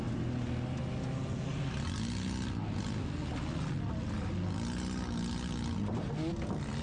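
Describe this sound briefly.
Compact demolition derby car's engine running loud, heard from inside the stripped cabin, revving up and down several times as the car manoeuvres.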